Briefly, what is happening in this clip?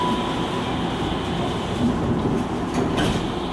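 Tokyu Toyoko Line train running through a tunnel: a steady rumble of wheels on rail.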